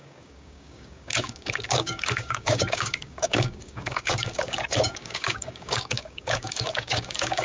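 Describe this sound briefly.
Hands squeezing, kneading and pressing slime, making sticky pops, clicks and squelches.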